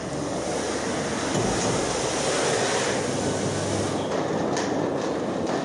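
Wheeled suitcases rolling over a tiled floor: a steady rattling rumble with a few light knocks.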